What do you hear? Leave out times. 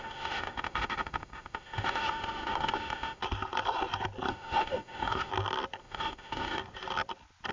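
Wind rushing over an action camera's microphone, with a jacket rubbing and scraping against the camera housing.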